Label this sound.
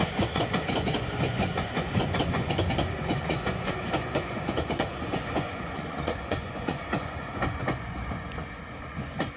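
train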